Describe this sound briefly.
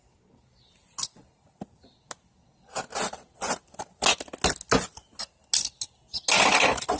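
A cardboard box being cut and opened by hand: scattered scrapes, small knocks and tearing of the box cutter through packing tape and card.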